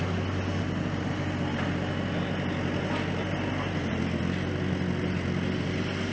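Bobcat S130 skid-steer loader's diesel engine running steadily, a low even drone.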